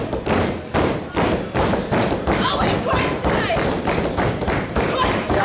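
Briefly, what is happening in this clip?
Repeated thuds on a wrestling ring's canvas mat. A woman's voice shouts over them.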